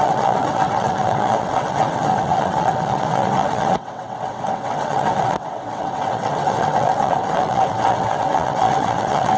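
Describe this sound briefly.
A steady mechanical hum from a running motor, with a strong mid-pitched tone.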